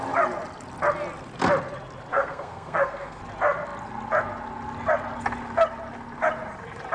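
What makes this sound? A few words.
dog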